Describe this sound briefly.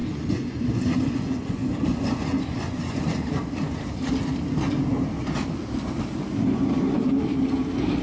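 Vintage Wagon K tram pulling away and rolling past close by: a steady low rumble from the wheels and running gear, with sharp clicks and knocks of the wheels on the rails.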